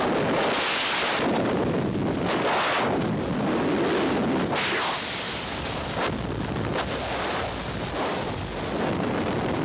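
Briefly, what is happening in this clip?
Loud, steady rush of freefall wind buffeting a helmet-mounted camera's microphone during a skydive, dipping briefly a few times.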